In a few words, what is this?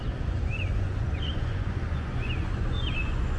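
bird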